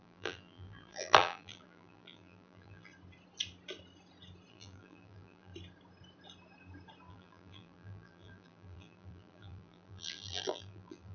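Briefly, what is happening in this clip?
Close-up chewing of a mouthful of vegetable salad, with small wet mouth clicks and smacks throughout.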